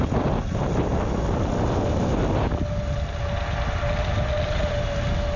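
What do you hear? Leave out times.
Wind rushing over the microphone and tyre noise from riding down a paved road at speed.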